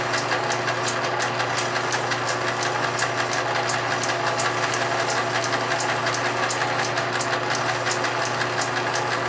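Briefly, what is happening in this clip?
Small metal lathe running steadily with a steady hum, its chuck spinning a wooden dowel. A block of sandpaper is held against the turning dowel to taper it.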